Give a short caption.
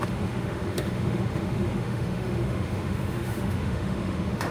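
Steady low mechanical hum, with a few light clicks of a plastic ladle against a glass bowl as cooked quail eggs are transferred into it.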